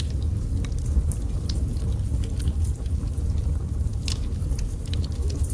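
Firewood burning in a fireplace: a steady low rumble of flames with irregular crackles and pops from the logs, the sharpest pops about a third of half a second in and just after three and a half seconds in.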